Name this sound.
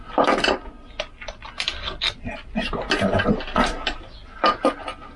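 metal tools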